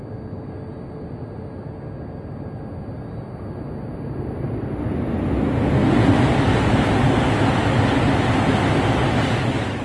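E5-series shinkansen passing through the station at speed. A rush of air and wheel noise swells over a few seconds, stays loud for about four seconds and falls away near the end.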